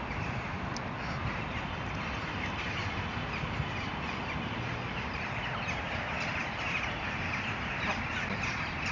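Rose-ringed parakeets calling, many harsh short calls overlapping in a steady chatter over a low background rumble.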